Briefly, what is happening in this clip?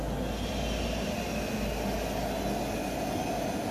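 CNC router's 9 kW air-cooled spindle cutting an MDF panel, a loud steady machine noise.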